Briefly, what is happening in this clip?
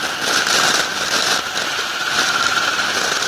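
Wind and road noise rushing over a motorcycle-mounted camera's microphone while riding at speed, full of crackling buffeting.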